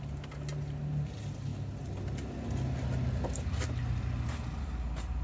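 Low, steady engine hum of a motor vehicle running, a little louder in the second half, with a few light clicks.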